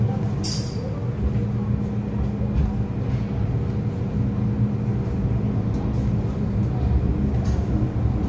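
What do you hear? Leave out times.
MTR M-Train heard from inside the car as it pulls out of the station into the tunnel: continuous rumble of wheels and running gear with a steady traction-motor hum.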